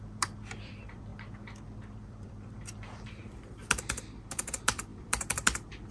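Rapid keystrokes on a Dell laptop keyboard, starting about three and a half seconds in after a couple of isolated clicks.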